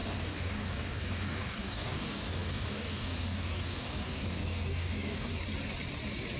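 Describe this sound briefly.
Steady outdoor park ambience: an even rushing hiss with a constant low hum beneath it and a faint murmur of distant voices.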